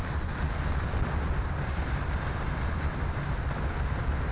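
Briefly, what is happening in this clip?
A car being driven along a road, its engine and tyre noise making a loud, steady low rumble throughout.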